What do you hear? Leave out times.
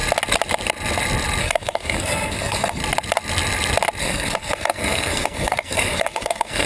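Road rattle and rolling noise from a bicycle-mounted action camera riding over pavement: a steady low rumble with irregular clicks and knocks as the bike and its camera mount jolt over the road surface.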